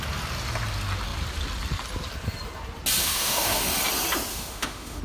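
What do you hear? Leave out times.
Isuzu Erga diesel city bus pulling up with its engine running low.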